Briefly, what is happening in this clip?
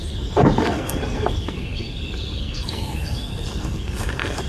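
Footsteps on leaf-strewn ground and gear being handled at a car.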